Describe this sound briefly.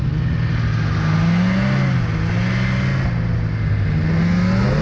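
Snowmobile engine revving up and down over and over.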